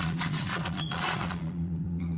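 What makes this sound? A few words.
ice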